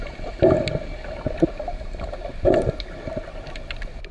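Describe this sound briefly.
Underwater sound through a GoPro's waterproof housing: muffled bubbling and gurgling with scattered clicks and a few louder knocks.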